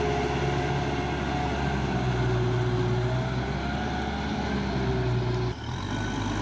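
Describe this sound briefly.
Kubota tractor's diesel engine pulling a disc plough.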